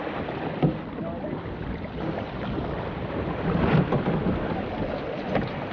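Wind buffeting the microphone over water rushing and splashing along the hull of a National 18 sailing dinghy under way at speed. There is a louder surge of spray about three and a half seconds in, and a few sharp knocks.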